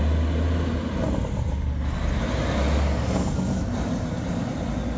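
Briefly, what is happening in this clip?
Heavy diesel semi-truck engines running as the trucks pull past at low speed: a loud, deep, steady drone. The engine sound changes abruptly several times.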